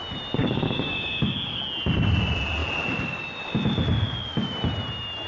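Fireworks: several long, overlapping whistles that slowly fall in pitch, with booming bursts and crackle between them.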